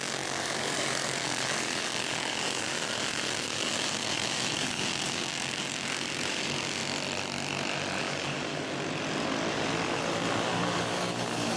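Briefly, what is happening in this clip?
Several racing go-kart engines buzzing at high revs together, the pitch rising and falling as the karts pass and come off the turns.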